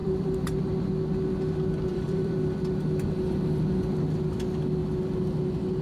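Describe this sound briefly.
Cabin noise of a jet airliner rolling down the runway just after touchdown, spoilers raised: a steady engine drone with a held humming tone over a low rumble, with a few faint clicks.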